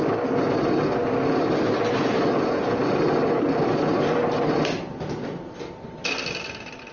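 Bench drill press running while a countersink bit cuts into a plywood panel, a steady dense machine-and-cutting noise. About four and a half seconds in there is a click, and the noise then fades away gradually with a faint steady hum.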